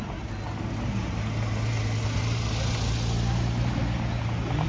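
Sports car engines at low revs as cars roll slowly past: a Porsche 911, then an Aston Martin Vantage. The low engine note holds steady and rises briefly near the end.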